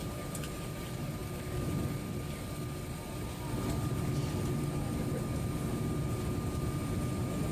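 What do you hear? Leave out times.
Steady cabin hum inside a parked Airbus A330-200 airliner.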